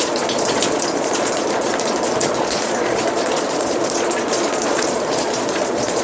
Fitness Center, Ithaca, NY, USA - Ice melt (dpa stereo mix)
Ice droplets from the roof of the Fitness Center. Two sets of footsteps pass, one starting from the left and one starting from the right.
Recorded with two DPA 4060 lavaliers (spaced roughly 6m apart)